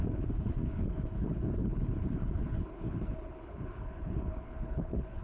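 Distant Boeing 777 airliner at pushback: a faint steady whine over an uneven low rumble, which dips for a moment a little past the middle.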